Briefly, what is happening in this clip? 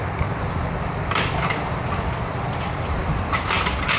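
Coloured pencils clicking and clattering against one another and the plastic pencil case as a child rummages for one.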